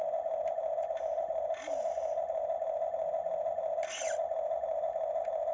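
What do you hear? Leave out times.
Radio-controlled model excavator working its boom and bucket.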